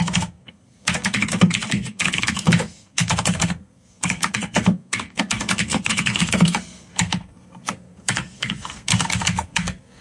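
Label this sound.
keyboard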